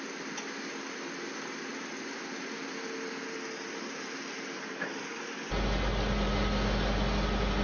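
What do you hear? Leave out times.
Excavator diesel engines running steadily, with no revving.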